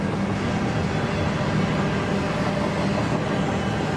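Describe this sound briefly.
Double-stack intermodal well cars of a freight train rolling past: a steady rumble of steel wheels on the rails, with a few steady humming tones running through it.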